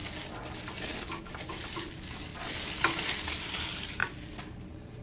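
Plastic wrapping crinkling and crackling as it is pulled off a wax warmer. It dies down near the end.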